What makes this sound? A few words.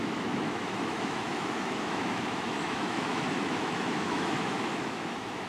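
surf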